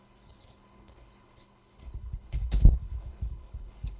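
Clicking of a computer mouse and keyboard, faint at first. From about halfway the clicks get louder, with low thumps against the desk, the loudest about three seconds in.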